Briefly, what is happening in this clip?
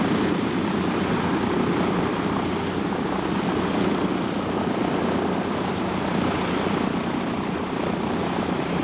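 Douglas DC-3 Dakota's twin radial piston engines and propellers running at taxi power, a steady continuous drone as the aircraft taxis.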